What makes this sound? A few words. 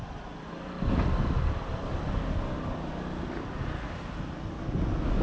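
street noise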